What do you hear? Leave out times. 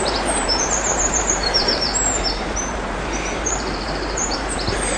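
Shallow rocky stream rippling steadily, with a small songbird singing short phrases of quick, high repeated notes over it.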